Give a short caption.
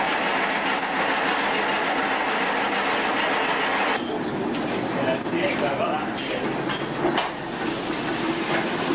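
Belt-driven overhead line shafting and flat belts running, with a steady mechanical clatter.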